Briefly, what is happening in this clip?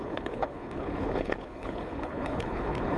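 Wind rushing over the microphone of a bicycle-mounted camera while riding, with a steady rumble of tyres on the road and scattered small clicks and rattles.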